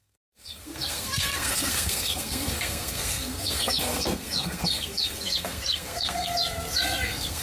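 Birds chirping in quick, repeated short notes, with some clucking, after a second of silence at the start. A couple of sharp knocks sound among them.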